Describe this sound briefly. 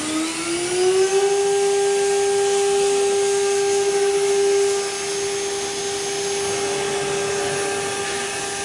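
CNC router with a disc-type automatic tool changer working through a tool change.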